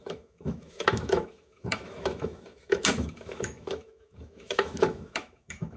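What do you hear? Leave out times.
Nelson Brothers hit-and-miss engine running: its valve gear and make-and-break igniter clatter in a quick, even run of clicks.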